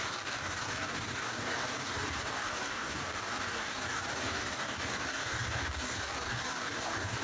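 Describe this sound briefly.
Motorcycle engine running while under way on the road, with an uneven low rumble that comes and goes.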